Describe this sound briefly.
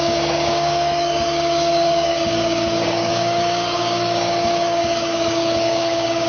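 Electric hand mixer running steadily as its beaters churn a thick carrot cake batter in a bowl, with a steady motor whine.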